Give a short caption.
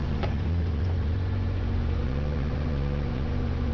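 Bobcat X320 mini excavator's diesel engine running steadily while the machine works.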